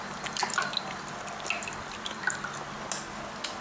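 Soft, scattered wet clicks and smacks of someone chewing food close to a clip-on microphone, over a faint steady hum.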